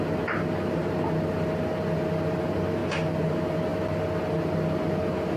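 Steady machine hum with a faint held tone, and two light clicks, about half a second and about two and a half seconds in, as small ornaments are set down on a wooden step-stool shelf.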